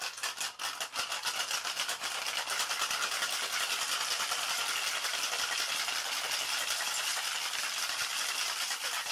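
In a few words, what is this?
cocktail shaker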